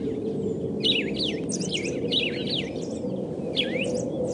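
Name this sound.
bird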